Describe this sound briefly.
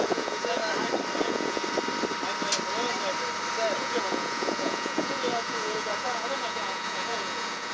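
A boat's engine running steadily, with a constant hum, under indistinct voices talking in the background.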